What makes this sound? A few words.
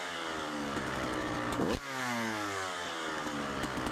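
motorcycle engine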